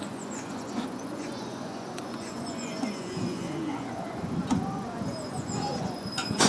Griffith Park, Dublin, Co. Dublin, Ireland - Playground beside Tolka River
Bealtaine workshops with older people exploring the soundscape and landscape of the River Tolka as it flows through Griffith Park in Drumcondra, Dublin. Recordings were made through a series of walks along the river. The group reflected on these sounds through drawing and painting workshops in Drumcondra library beside the park
13 May 2015, ~11:00